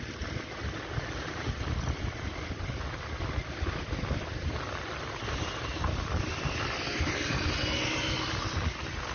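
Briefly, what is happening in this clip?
Vehicle ride in city traffic: steady engine and road noise with a low rumble throughout.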